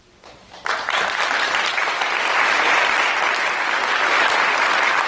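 Audience applauding, starting about half a second in and then continuing as a steady, dense clapping.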